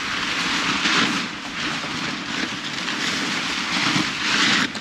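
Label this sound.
wind and waves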